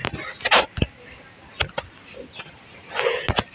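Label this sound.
touchscreen tapping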